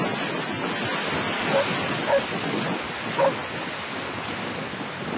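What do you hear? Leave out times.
Ocean surf breaking and washing up the beach in a steady surging rush, with wind buffeting the microphone.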